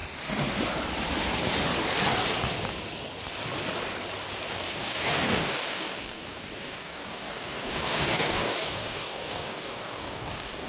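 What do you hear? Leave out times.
Small waves breaking and washing up a sandy shore.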